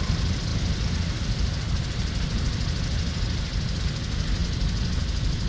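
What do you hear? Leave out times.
Light taildragger airplane's engine running at low power during the rollout on the runway after landing, heard from inside the cockpit as a steady low rumble with wind and rolling noise.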